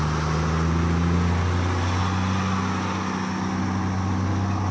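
Military 6x6 cargo truck's engine running with a deep, steady note as the truck rolls slowly past. Its pitch rises a little over the first second or so, then holds.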